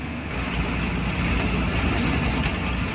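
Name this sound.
bus horn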